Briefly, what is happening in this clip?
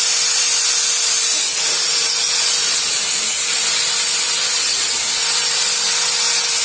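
Electric angle grinder running steadily with a sanding disc worked against a motorcycle clutch basket, a constant whine over a rough grinding hiss. It is smoothing out notches that the clutch friction plates have worn into the basket's fingers.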